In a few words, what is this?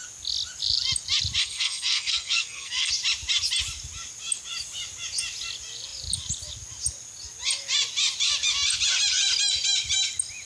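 bird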